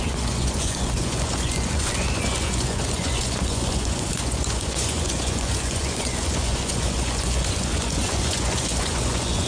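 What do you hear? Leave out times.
Wood campfire crackling with scattered small pops under a faint, steady sizzle from burgers cooking on the hot ashes.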